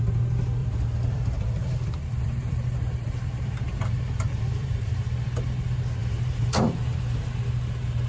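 Car engine running with a steady low hum, broken by a sharp click at the very start and a louder knock about six seconds in.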